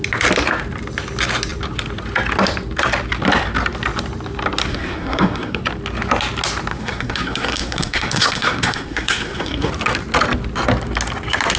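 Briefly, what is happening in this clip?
Clear plastic packaging tray of a boxed action figure being handled and pried at.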